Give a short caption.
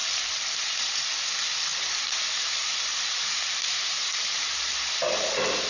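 Sliced red onions sizzling steadily in cooking oil in a stainless steel frying pan, stirred now and then with a wooden spoon that clicks against the pan. The onions are still pale, frying toward golden brown.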